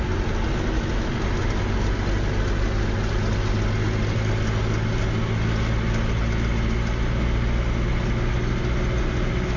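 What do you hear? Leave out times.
Fiat 80-90 DT tractor's diesel engine running steadily while the tractor drives along a road, heard from inside the cab.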